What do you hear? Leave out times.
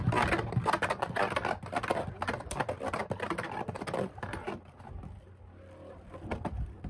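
Two Beyblade Burst spinning tops battling in a plastic stadium.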